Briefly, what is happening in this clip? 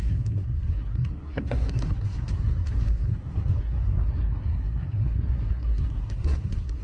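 Wind buffeting the microphone of a camera riding along on a bicycle.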